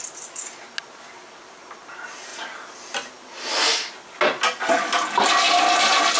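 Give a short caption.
A toilet flushes.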